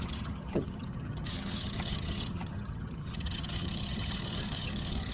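Small outboard motor running steadily at trolling speed, with a brief knock a little under half a second in.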